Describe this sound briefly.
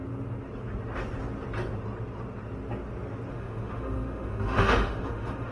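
CAT 316EL excavator's turbo diesel engine running steadily under load, heard from inside the cab, with scattered knocks and rattles.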